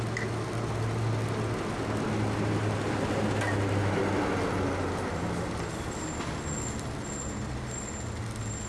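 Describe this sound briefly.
Beaten egg and cheese sizzling in square metal frames on a flat-top griddle.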